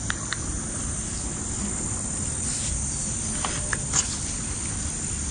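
Steady high-pitched chirring of insects in the pondside vegetation, over a low rumble, with a few faint clicks.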